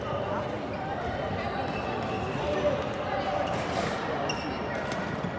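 Badminton rally: several sharp racket strikes on the shuttlecock and thuds of footfalls on the wooden court, the loudest strike about three seconds in, over a steady chatter of many voices in the hall.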